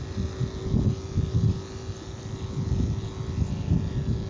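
Andis two-speed electric dog clippers running steadily with a single-pitched hum while clipping a dog's leg fur, under irregular low knocks and rumbles.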